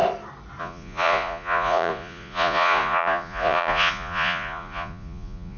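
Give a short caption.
Small dog sniffing and snuffling in a string of short, irregular bursts, its nose down in the compartments of a plastic treat-puzzle board.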